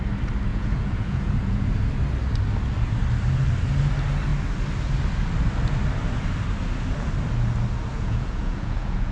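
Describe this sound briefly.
Steady outdoor noise of wind rumbling on the microphone over city traffic.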